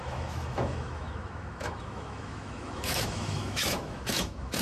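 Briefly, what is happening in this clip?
Cordless drill/driver driving a screw through tin roofing.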